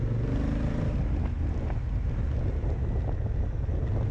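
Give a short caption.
Honda Africa Twin motorcycle engine running steadily under heavy wind noise on the microphone.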